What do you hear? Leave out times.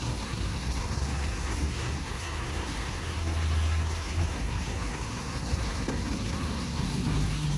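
Koi pond waterfall splashing steadily into the pond.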